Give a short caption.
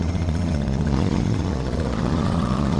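ATV engine revving up and down as the quad works along a muddy trail rut.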